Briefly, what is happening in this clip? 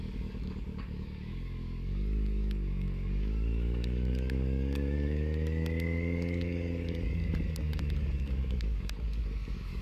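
Motorbike engine running while riding on a wet road, with rushing road and wind noise.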